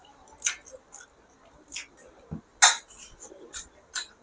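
Eating sounds: a scattering of short wet clicks and smacks from chewing and handling food, the sharpest a little under three seconds in.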